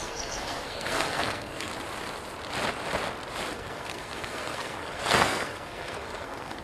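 Polyester DD 3x3 tarp being unfurled and shaken out, the fabric rustling and flapping in a few separate swishes, the loudest about five and a half seconds in.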